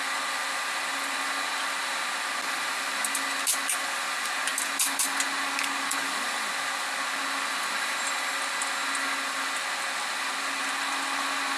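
Steady motor hum in a workshop, broken by two pairs of sharp knocks about three and a half and four and a half seconds in.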